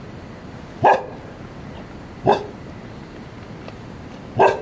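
A dog barking: three single, sharp barks, spaced about a second and a half to two seconds apart. These are alarm barks at something unseen, which the camper takes for some animal nearby.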